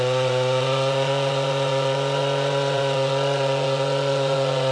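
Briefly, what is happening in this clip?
Ported Homelite Super XL Auto two-stroke chainsaw running flat out through a log round, its pitch sagging slightly under load now and then.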